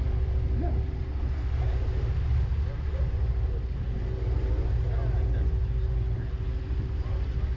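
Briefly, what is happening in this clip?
Engine of a large offshore fishing boat running steadily under way, a continuous low drone with a steady hum, together with the rush of its wake.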